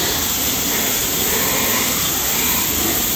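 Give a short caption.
Pigs in a pen grunting and squealing over a steady hiss.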